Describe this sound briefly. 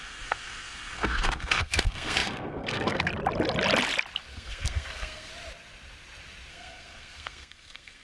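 Rushing whitewater around a kayak, heard from a camera mounted on the boat, with paddle strokes and water splashing over the microphone.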